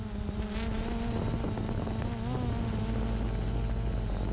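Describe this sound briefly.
Small multirotor drone's propellers buzzing, their pitch wavering, under heavy wind rumble on the microphone.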